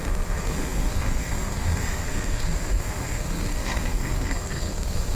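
Insects calling: a steady high whine with short chirps repeating over it, above a low steady rumble. A few faint clicks come about three and a half seconds in.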